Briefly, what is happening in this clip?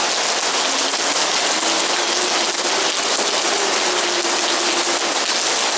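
Steady rain falling on a river's surface: a dense, even hiss peppered with the ticks of single raindrops.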